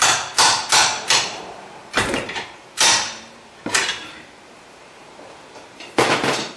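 Hammer tapping a new ball joint up into the lower control arm: sharp metallic knocks, a quick run of about five, then slower single ones, the last near the end ringing a little longer.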